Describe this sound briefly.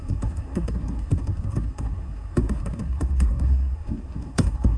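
Computer keyboard being typed on: irregular key clicks as a command is entered.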